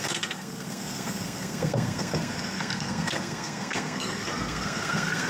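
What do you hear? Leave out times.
Roller coaster train knocking and clacking a few times as it runs onto the lift hill.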